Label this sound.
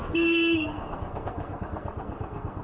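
motorcycle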